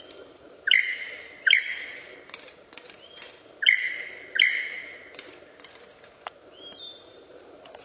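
Male lyrebird singing: four loud ringing calls in two pairs, each starting sharply and fading, followed by a click and softer calls near the end.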